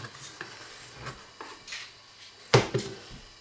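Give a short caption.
Chunks of bear fat sizzling as they melt in a hot cast-iron skillet and are pushed around with a spatula.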